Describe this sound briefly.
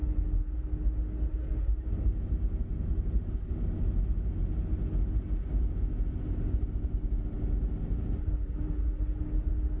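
Truck engine and gravel road rumble heard from inside the cab while driving along a dirt track.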